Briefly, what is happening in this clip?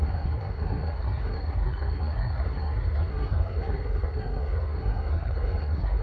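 Diesel freight locomotives, three EMD GP39-2s, running as they approach: a steady low rumble with a faint even hum above it.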